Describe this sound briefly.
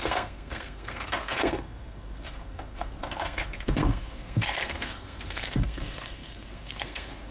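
Rustles and light taps of small objects being handled on a work desk.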